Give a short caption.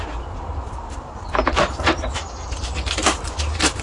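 Blue masking tape being peeled and pressed down to hold a clear plastic hood deflector against a van's bonnet: a faint scatter of short crackles and taps.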